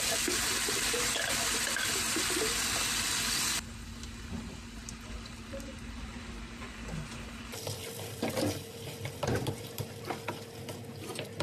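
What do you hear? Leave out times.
Onions, garlic and sausages frying with a steady sizzle in a nonstick frying pan, stirred with a wooden spoon that scrapes and knocks against the pan.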